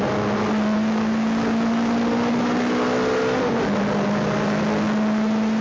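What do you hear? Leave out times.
Race car's engine heard from inside the stripped cabin, running hard at high revs that climb slowly.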